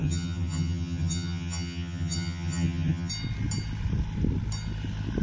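Level-crossing warning bell ringing in rapid, even strikes about twice a second as the barriers begin to lower: the crossing closing for an approaching train. A strong, uneven low rumble runs underneath.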